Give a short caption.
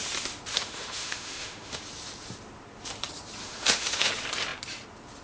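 Kraft wrapping paper rustling and crinkling as it is folded and smoothed by hand, in irregular bursts with quieter pauses between.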